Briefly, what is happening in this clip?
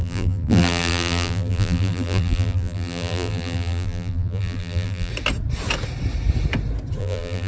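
Hands working coolant hoses and fittings in a van's engine bay: intermittent rustling and scraping of rubber and plastic parts.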